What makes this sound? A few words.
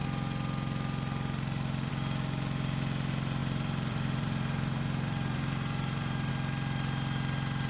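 tractor engine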